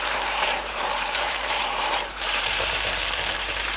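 Pasta sizzling in an electric double frying pan while a wooden spatula stirs and scrapes through it against the pan, with a brief lull about two seconds in.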